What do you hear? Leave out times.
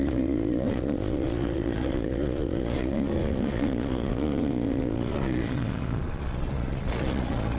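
Kawasaki 450 four-stroke single-cylinder dirt bike engine running under load with the throttle rising and falling.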